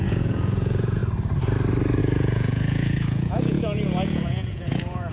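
Dirt bike engine running at low revs, its pitch wandering slightly up and down. Voices come in over it about three and a half seconds in.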